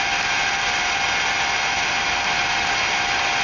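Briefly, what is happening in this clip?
Steady background hiss with faint whining tones, broken by a few light clicks and knocks.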